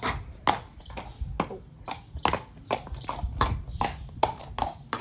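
A horse's hooves on paving stones, an irregular clip-clop of steps several times a second, over a low rumble.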